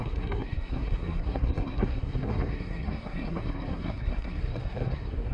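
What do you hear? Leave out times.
Wind buffeting the microphone of a bicycle-mounted camera while riding, with a steady low road rumble.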